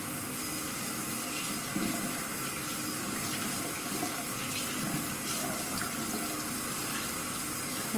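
Bathroom faucet running steadily into a sink while hands are rubbed and rinsed under the stream, washing off soap lather.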